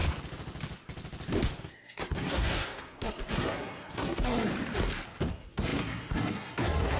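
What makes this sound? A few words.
gunfire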